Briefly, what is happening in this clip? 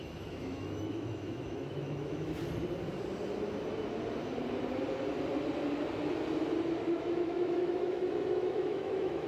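Warsaw Metro Seria 81 train pulling out of a station.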